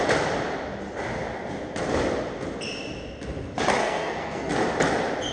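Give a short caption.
Squash rally.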